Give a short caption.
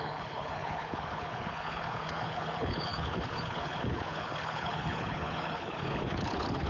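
Tractor engine running as the tractor drives off.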